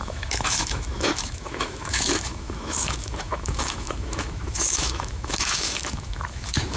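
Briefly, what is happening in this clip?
Close-miked chewing of a dressed salad: crisp raw vegetables crunching in irregular bites.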